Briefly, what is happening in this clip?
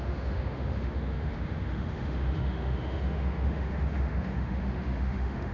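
Steady low rumble of motor vehicle engines from road traffic.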